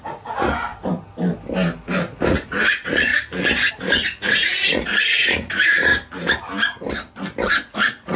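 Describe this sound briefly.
Piglets squealing and grunting in quick succession while clamouring to suckle.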